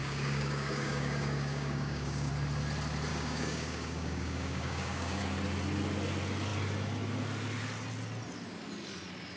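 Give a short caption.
Heavy trucks' diesel engines pulling away and driving.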